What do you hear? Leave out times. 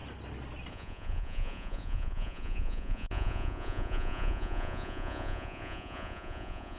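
Early Cummins diesel engine of a restored Linn half-track tractor truck idling steadily.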